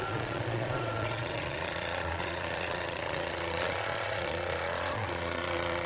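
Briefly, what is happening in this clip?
Small engines of several riding lawnmowers running and revving together, their pitch wavering up and down as the mowers push and ram each other, with a few brief knocks.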